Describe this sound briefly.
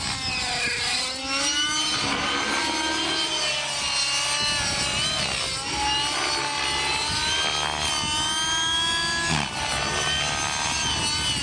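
Radio-controlled model helicopter's small combustion engine and rotor blades buzzing through aerobatic flight, the pitch rising and falling again and again as the engine and rotor speed change with each manoeuvre.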